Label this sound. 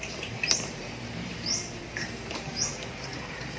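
bird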